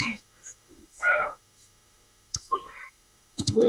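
A single sharp click about two and a half seconds in, between faint snatches of distant speech, with louder speech coming back near the end.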